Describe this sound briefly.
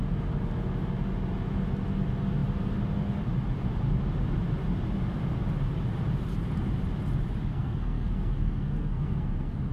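Kia ProCeed 1.5 T-GDi turbocharged four-cylinder petrol engine, heard from inside the cabin, accelerating hard from almost a standstill.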